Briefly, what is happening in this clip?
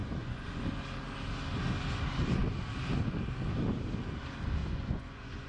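Diesel engine of a Prentice knuckleboom log loader running steadily under load as it swings its boom.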